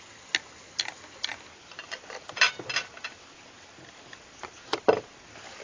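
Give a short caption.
Glass jars and their lids clinking and knocking as they are handled.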